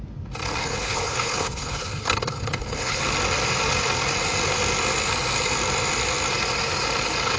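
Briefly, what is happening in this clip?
Small electric motor of a converted 1/24 slot car whirring as it spins the rear wheel against a razor knife that is trimming the wheel's plastic rim, used like a makeshift lathe.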